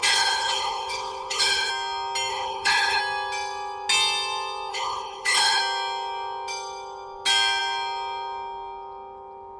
Pl. Léon Blum, Desvres, France - Carillon de Desvres
Desvres (Pas-de-Calais)
Carillon sur la place du Bourg.
Ritournelles automatisées programmées depuis la mairie.